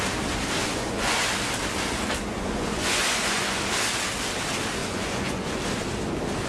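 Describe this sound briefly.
Cyclone-force wind and horizontal driving rain lashing a sailboat's canvas-and-vinyl cockpit enclosure.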